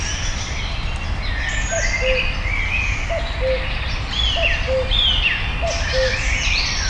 03:45 Berlin, Wuhletal - wetland / forest ambience
14 June 2021, 03:45